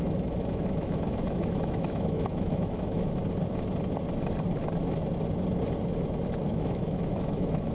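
Steady engine and tyre noise heard inside a vehicle's cabin while driving along a dirt road.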